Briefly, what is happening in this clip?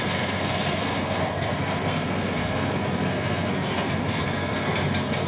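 Heavy demolition machinery's diesel engine running steadily with a low rumble.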